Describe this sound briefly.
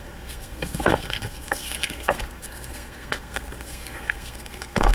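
Hands crushing chunks of coloured chalk into powder: irregular crisp cracks and crunches as pieces snap, over a soft steady crumbling rustle.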